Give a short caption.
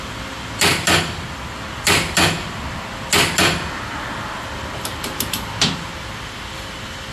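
Click-type half-inch drive torque wrench clicking as it breaks at its 160 foot-pound setting, pulled counterclockwise against a torque tester.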